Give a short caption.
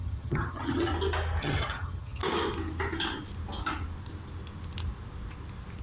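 Alexandrine parakeet biting and pushing a blue plastic cap on a tiled floor: scattered plastic clicks, scraping and clatter.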